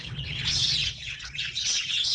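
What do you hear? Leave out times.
Several pet budgerigars chirping together in a dense, continuous stream of short high chirps, with a few brief lulls.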